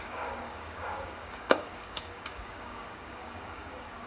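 A few sharp knocks and clicks of kitchen utensils or crockery, the two loudest close together a little under two seconds in, over a faint steady low hum.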